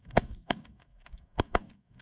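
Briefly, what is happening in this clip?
Shotguns firing at geese in a quick, uneven volley.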